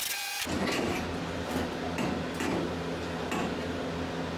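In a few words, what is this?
power drill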